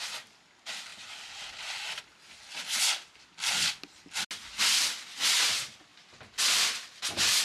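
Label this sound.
rubbing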